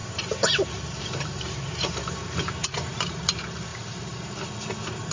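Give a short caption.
Chicken curry sizzling in a metal pot while a metal spoon stirs it, with many sharp clinks and scrapes against the pot.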